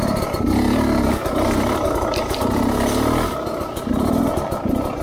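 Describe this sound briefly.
Sherco 250 dirt bike engine ridden at low speed on a rough trail, revving up and down in short throttle blips, with occasional knocks.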